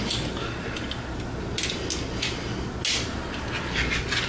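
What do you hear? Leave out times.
A few light, scattered clicks and clacks of hands handling an outlet receptacle and a screwdriver.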